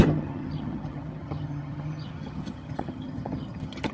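A car door shutting with one loud thump just after the start, followed by quiet background and a few faint footstep clicks near the end.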